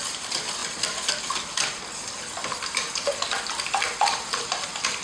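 Wire whisk beating eggs in a stainless steel bowl: quick, irregular clicking and tapping of the wires against the metal, several strokes a second, over a wet swish of the egg mixture.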